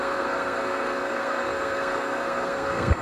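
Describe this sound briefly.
Milling machine spindle motor running steadily with a hum made of several constant tones while a small cutter bores into a metal steam engine part.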